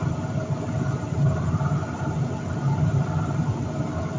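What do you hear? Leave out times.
Steady machine hum with a few faint held tones above it.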